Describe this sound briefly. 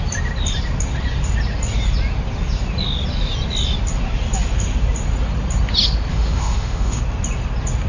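Small birds chirping, many short calls scattered throughout, over a steady low rumble.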